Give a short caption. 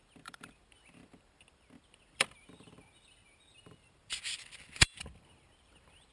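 Kayak being moved along a creek: scattered knocks, clicks and scrapes against the plastic hull and gear.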